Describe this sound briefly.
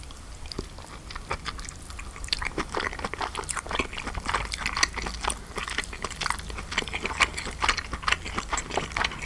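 Close-miked chewing and mouth sounds of eating king crab meat with Alfredo sauce: many quick, irregular clicks throughout, over a low steady hum.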